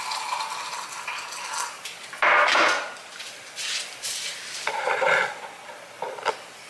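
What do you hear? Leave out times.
Dishes and utensils clinking and knocking on a kitchen counter: a handful of separate knocks.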